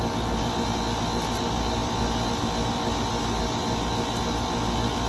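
A steady low hum with a hiss over it, even in level, like a machine running at a distance.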